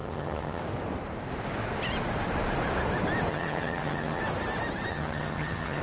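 Ocean surf washing steadily onto a beach, with a bird giving a quick run of repeated calls through the middle.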